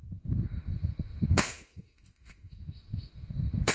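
Two shots from a bullpup air rifle, about two seconds apart: sharp cracks, each followed by a brief faint ringing note.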